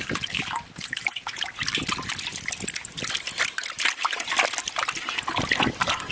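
Water splashing and dribbling as hands wash and rub a large pangasius fish in a shallow basin of water: many quick, irregular splashes.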